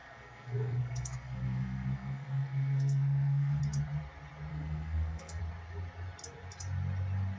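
Several computer mouse clicks as folders are opened in a file browser. A low hum that shifts in pitch a few times runs under them from about half a second in until near the end.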